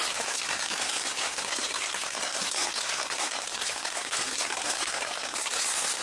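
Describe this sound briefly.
Steady heavy rain pattering on a tarp shelter.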